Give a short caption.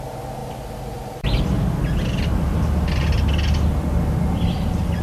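Several short, chirpy bird calls over a low outdoor rumble.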